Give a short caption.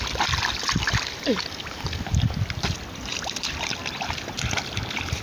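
Wet mud and shallow water squelching and splashing as the mud is dug into and churned by hand.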